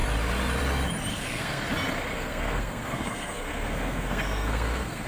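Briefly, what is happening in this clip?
Caterpillar wheel loader's diesel engine revving up and down under load as it works a log grapple, unloading logs from a logging truck.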